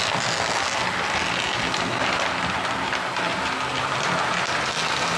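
H0-scale model SU46 diesel locomotive pulling one passenger coach along model track: a steady rolling hiss of its motor and wheels with a few faint clicks.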